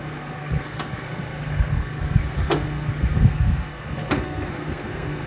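Cen-Tech heavy-duty battery charger running unloaded at full line voltage, with a steady hum and its cooling fan running. Its rotary selector switch clicks three times, about every one and a half seconds, as it steps through the charge settings.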